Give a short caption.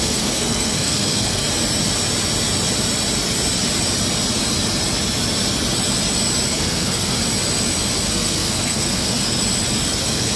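Hermle C40U 5-axis CNC machining center running: a steady rushing noise with a thin, constant high whine over it.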